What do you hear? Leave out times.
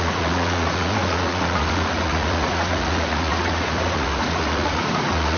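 A rocky river running fast over boulders: a steady, even rush of water.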